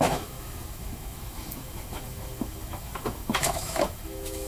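Cardboard trading-card boxes handled on a desk: a sharp knock at the start, then a few lighter knocks and scrapes, over a steady low hum.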